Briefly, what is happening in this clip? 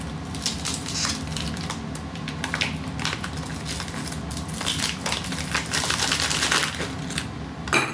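Plastic bag crinkling and rustling as food is handled in it.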